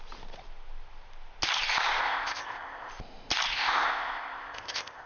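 Two shots from a suppressed lever-action rifle, about two seconds apart. Each is a sharp crack followed by a long fading echo, with a few light clicks between and after. The suppressor keeps the shots quiet for a rifle.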